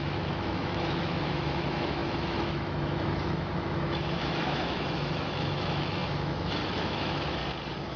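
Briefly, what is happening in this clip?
Steady industrial drone of a steel melting furnace shop.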